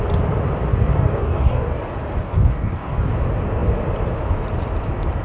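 Airbus H145 twin-turbine helicopter hovering low, heard as a steady, deep noise of rotor and engines, with a few faint ticks near the end.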